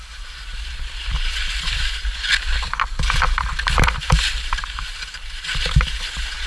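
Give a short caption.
Skis hissing and slicing through snow on a fast, steep descent, with wind rumbling on the microphone and sharp knocks each time the skis hit bumps and chunks of snow.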